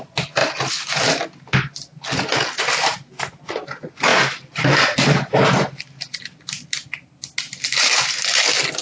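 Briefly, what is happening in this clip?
Plastic wrapping on a box of Upper Deck SP Authentic hockey cards and its packs being torn open and crinkled by hand: a run of irregular ripping and crinkling bursts.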